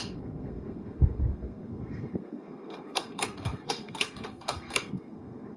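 Ceiling fan pull-chain switch clicking: two sharp clicks at the start, a dull thump about a second later, then a quick run of about ten light clicks and chain rattles between three and five seconds in.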